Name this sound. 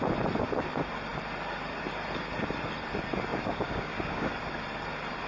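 wind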